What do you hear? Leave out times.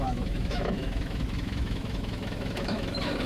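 Truck engine idling steadily with a low, even running sound.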